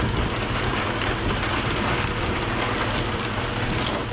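Steady rushing hiss of water spray and splashing along the hull of a pole-and-line tuna boat, over the low steady hum of the boat's engine, with a few faint knocks.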